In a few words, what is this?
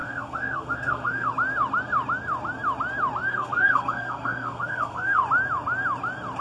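siren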